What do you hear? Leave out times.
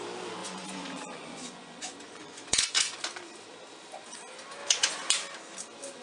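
Metal clicks and clinks of a long wrench and socket working the front subframe bolts while they are torqued down.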